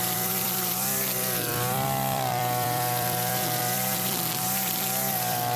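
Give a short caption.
Backpack Mitsubishi two-stroke brush cutter with a nylon string head running at high revs.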